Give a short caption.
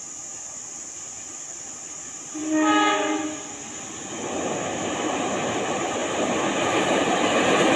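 Insects and chirping calls in the background.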